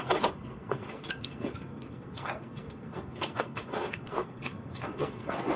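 Two people slurping hot and sour glass noodles (suanlafen) from bowls in many short wet sucking bursts, loudest about half a second in, with light clicks of chopsticks against ceramic bowls.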